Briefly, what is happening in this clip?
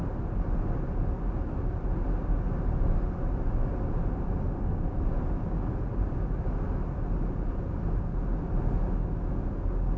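A car driving: steady low road and engine rumble.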